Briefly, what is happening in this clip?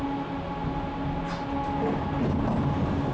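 Steady electrical hum of a stationary tram.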